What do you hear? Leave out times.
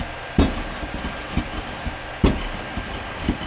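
Pestle rubbed in circles over a glass slab through a layer of dry yellow powder.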